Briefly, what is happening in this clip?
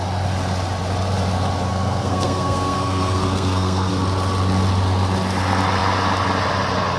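Greenworks Pro 60-volt brushless cordless lawn mower cutting grass in bagging mode: a steady motor-and-blade hum that fades as the mower moves away, grows louder as it comes back.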